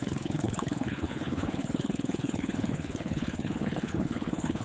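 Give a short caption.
Honda Supra underbone motorcycle's single-cylinder four-stroke engine running steadily while riding along a lane.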